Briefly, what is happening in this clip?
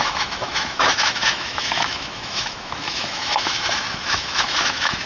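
Irregular scrapes and clicks of hand tools working through dirt.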